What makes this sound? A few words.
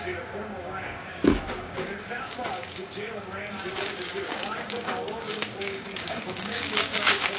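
card pack wrapper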